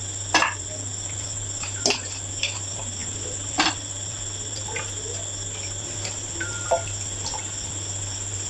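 Wooden spoon pressing and knocking against a steel mesh strainer of spices held over a pot, with broth trickling through into the pot: several sharp knocks, the clearest about half a second, two seconds and four seconds in. A steady hum runs underneath.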